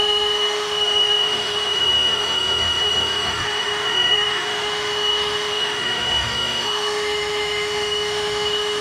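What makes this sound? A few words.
vacuum cleaner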